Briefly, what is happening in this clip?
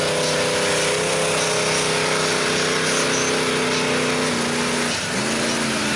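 Big-block Chevy V8 of a lifted mega mud truck running steadily as it churns through a mud hole.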